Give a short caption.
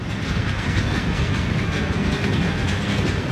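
Freight train cars rolling past, their steel wheels clicking and clacking over the rail joints in a steady rumble.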